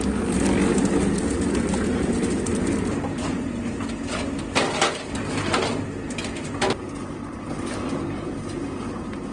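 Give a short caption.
Belt-driven electric concrete mixer running with grain chicken feed churning in its turning drum, a steady hum and rattle.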